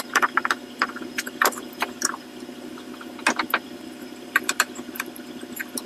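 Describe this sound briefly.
Light clicks and taps of a steel dial caliper being set against and lifted off a walnut stock blank, with pencil marking between measurements, in scattered small clusters over a steady low hum.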